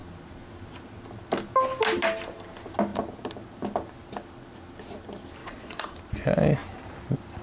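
Keypad buttons on a handheld radio being pressed, with sharp clicks and, about one and a half seconds in, a quick run of short beeps at different pitches. A few more single clicks follow.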